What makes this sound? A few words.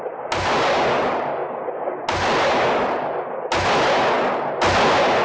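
pistol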